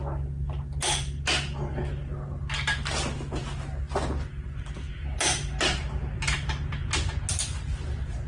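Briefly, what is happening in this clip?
Click-type torque wrench clicking as main bearing cap bolts are pulled to 110 ft-lbs.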